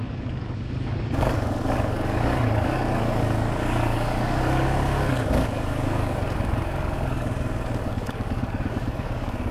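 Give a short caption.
Yamaha Raptor 700R ATV's single-cylinder engine with an aftermarket exhaust, running and revving up and down on a dirt trail.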